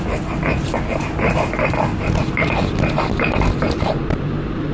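Ginger being ground to paste on a shil-nora, a stone roller rocked and pressed across a flat grinding stone: irregular scraping and knocking of stone on stone, busiest in the middle with one sharper knock about halfway through.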